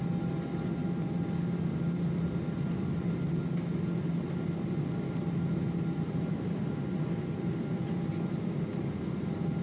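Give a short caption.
Jet airliner's engines at takeoff power heard from inside the passenger cabin.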